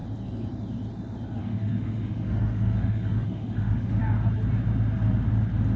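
Tow truck's engine running steadily with a deep hum, picking up and getting louder about two seconds in.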